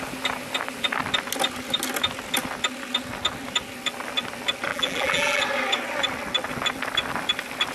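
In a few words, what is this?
bicycle wheel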